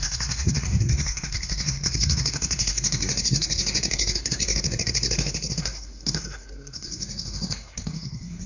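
VW Beetle's air-cooled flat-four engine running as the car moves away, its pulsing drone fading into the distance. A couple of sharp knocks sound in the second half.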